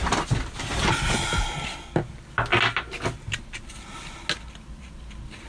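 Marigold Tarot cards being flipped through by hand: cards sliding and rustling against one another, then a few sharp taps and snaps as cards are moved to the back of the deck, the loudest about two and a half seconds in.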